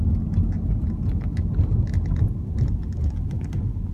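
Car driving slowly, heard from inside the cabin: a steady low rumble of engine and tyres on the road, with scattered faint clicks.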